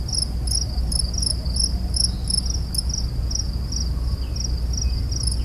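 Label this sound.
cricket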